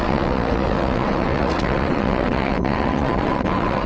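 Steady, unbroken vehicle engine roar with faint steady tones over it, holding level throughout.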